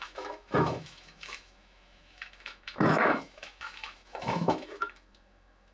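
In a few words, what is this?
metal parts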